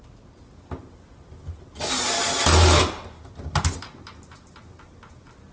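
Cordless drill driving a screw into the spice rack's metal mounting plate for about a second, much louder for a moment just before it stops. A few small clicks and knocks come before and after.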